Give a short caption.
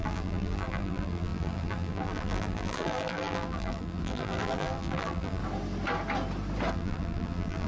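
JCB backhoe loader's diesel engine running steadily while its digging bucket knocks and scrapes against a concrete wall and brick rubble, with sharp cracks and crunches of breaking masonry.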